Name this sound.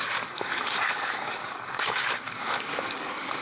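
rustling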